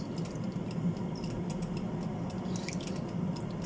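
Thin gravy being stirred in a saucepan with a whisk as it heats to thicken: soft liquid sloshing with light scattered clicks of the utensil, over a low steady hum.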